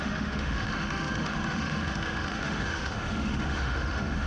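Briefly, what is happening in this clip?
ARO 4x4's engine running as the vehicle drives, a steady hum.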